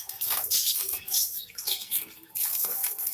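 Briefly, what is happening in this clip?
Dry bird-seed grains rustling and pattering in a plastic-bottle feeder as a hand stirs through them, with grains trickling down from the inverted bottle's mouth. A string of short hissing rustles, on and off.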